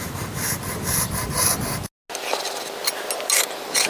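Pencil scratching in short strokes along a metal square as a cutting line is marked on a stone slab. After a brief cut, three sharp clicks of the metal square knocking against the stone as it is picked up, the middle one the loudest.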